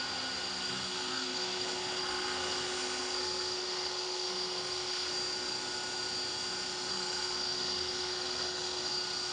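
CopterX 450 Pro electric RC helicopter hovering: a steady high whine from its motor and gears over the whir of the rotors.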